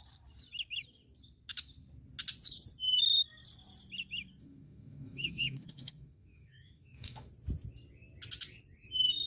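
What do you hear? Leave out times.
Caged male Cyornis blue flycatcher (tledekan) singing: a long run of short, quick, high-pitched phrases separated by brief pauses, over a steady low background rumble.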